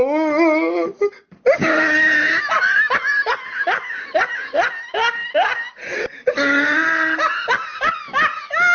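A woman laughing hard in quick repeated bursts, after a wavering drawn-out vocal sound at the start.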